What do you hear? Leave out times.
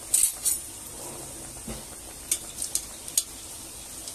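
Puri sizzling as it deep-fries in hot oil in a metal kadai.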